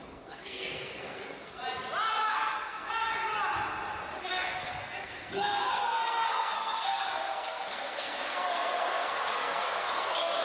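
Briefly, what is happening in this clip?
Players' shouts echoing in a sports hall.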